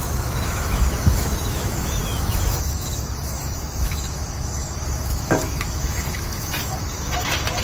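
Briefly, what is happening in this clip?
Insects chirping steadily in the background.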